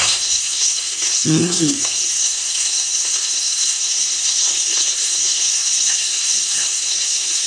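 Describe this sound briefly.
Thin-sliced steak, ramps and asparagus sizzling steadily on the hot stone plate of an electric tabletop grill.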